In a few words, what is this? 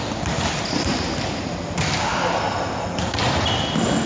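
volleyball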